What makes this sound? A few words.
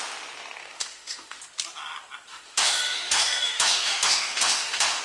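pistol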